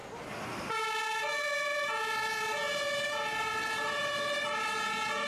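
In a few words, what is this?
siren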